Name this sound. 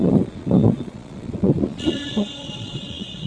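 wind noise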